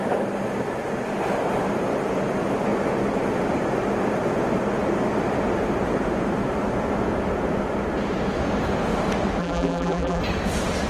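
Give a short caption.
PATCO Speedline stainless-steel subway train pulling out of an underground station: a steady rumble of motors and wheels on the rails as the cars pass and draw away, in a reverberant station.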